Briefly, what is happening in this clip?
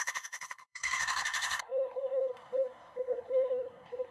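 A run of separate animal calls. First a squirrel chatters in fast, high chirps.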